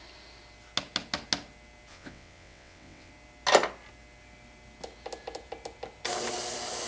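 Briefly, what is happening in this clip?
Small steel revolver parts clinking and rattling as they are dropped into the tank of an ultrasonic cleaner and a plastic parts basket.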